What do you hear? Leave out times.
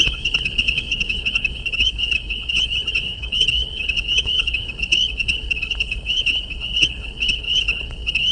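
A sustained winter chorus of spring peepers and ornate chorus frogs: many frogs calling at once in a dense, steady run of short, high peeping notes, played back from a vinyl record.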